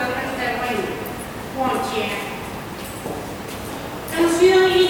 Gaillon, Paris, France - Passage Choiseul, Paris
Quiet sounds inside the Passage Choiseul, Paris.
The occasional sounds of footsteps crossing the arcade.
The stores were closed because of the national holiday - Bastille Day.
Zoom H4n